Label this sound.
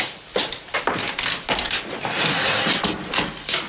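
footsteps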